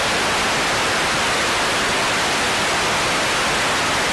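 Loud television static: steady white-noise hiss that cuts in abruptly and holds without change.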